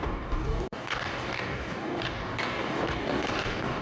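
Youth ice hockey play: skate blades scraping the ice and sticks knocking the puck, a run of sharp, irregular scrapes and clacks. There is a brief dropout about a second in.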